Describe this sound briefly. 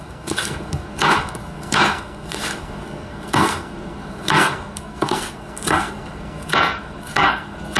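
Kitchen knife chopping bell pepper and onion on a cutting board: separate sharp strikes on the board, irregular.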